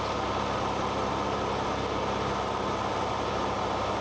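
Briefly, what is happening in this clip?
Cessna 172XP's six-cylinder piston engine and propeller running at reduced power on final approach, heard from inside the cockpit as a loud, steady drone with airflow noise.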